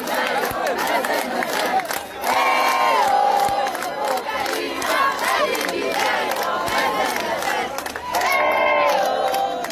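A large crowd shouting and cheering, many voices at once, swelling into loud massed shouts about two seconds in and again near the end.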